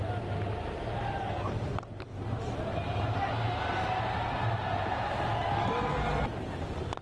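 Cricket stadium crowd hubbub with two sharp cracks, one about one and a half seconds in and one about a second before the end. The later crack is the bat striking the ball for a six.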